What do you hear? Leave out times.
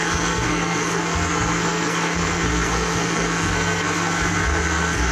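Electric stand mixer running steadily, its beater whipping butter in a steel bowl as spoonfuls of custard are added to make buttercream. A constant motor hum with an uneven low rumble from the beater working the mass.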